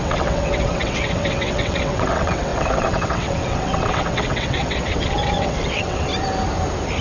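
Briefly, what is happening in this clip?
Wetland field ambience.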